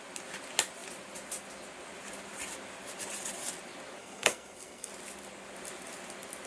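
Hands handling the small plastic-wrapped accessories of a power bank package: light crinkling and ticking of plastic, with two sharp clicks, one about a second in and a louder one about four and a half seconds in, over a steady low hum.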